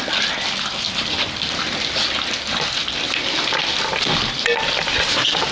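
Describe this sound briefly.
A litter of four-week-old Gordon setter puppies eating from a shared dish, their mouths working the food in a continuous crackle of many small wet clicks and smacks, with a few louder clicks.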